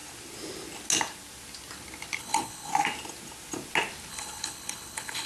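Hard plastic scoop clicking and knocking against a ceramic mug as a Nanday conure digs baby-bird formula out with it: a handful of sharp, separate clicks, the loudest about a second in.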